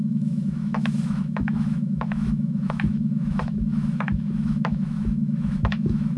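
Steady low hum of the landed flying saucer, with irregular sharp clicks of footsteps on its ramp from about half a second in.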